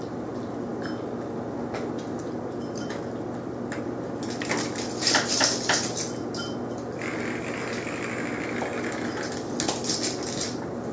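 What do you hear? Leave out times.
An American cocker spaniel puppy tugging at a cat's hanging pull-string toy: the toy knocks and jingles and the puppy's claws click on the tile floor.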